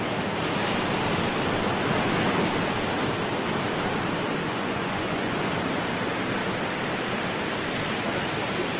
Berriedale Ave, Hove, UK - Portslade beach
Foggy, rainy afternoon in January with friends at the seafront.
England, United Kingdom, 8 January, ~14:00